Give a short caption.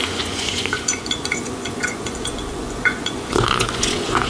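Scattered light clinks and knocks of glass and metal coffee ware: a stainless gooseneck kettle and a glass pour-over dripper and server being handled.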